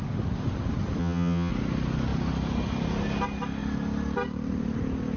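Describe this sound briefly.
Yamaha Aerox 155 scooter's single-cylinder engine running under way, with wind and road noise from town traffic.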